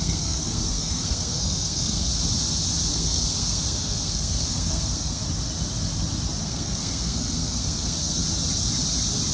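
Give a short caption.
Dense chorus of Brood XIII 17-year periodical cicadas: a steady, high-pitched drone that never breaks, over a low rumble.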